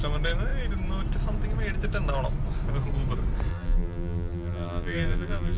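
A man talking inside a car cabin over a loud, steady low rumble of road and engine noise from the moving car.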